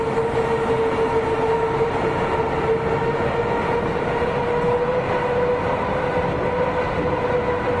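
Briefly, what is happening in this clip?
Passenger train pulling out behind an EP2K electric locomotive.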